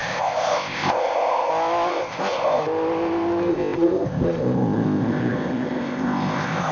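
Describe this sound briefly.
Rally car engines at full throttle on a loose gravel stage, revving hard with the pitch climbing and dropping again and again through the gear changes.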